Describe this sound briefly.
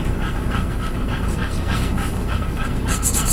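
A dog panting in a quick, steady rhythm over a low steady hum.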